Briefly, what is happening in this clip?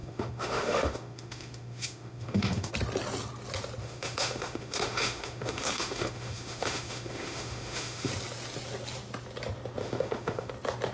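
Panini Contenders trading-card mega box being opened by hand: plastic wrapping crinkling and tearing and cardboard rustling, in many irregular small crackles and rips. A steady low hum runs underneath.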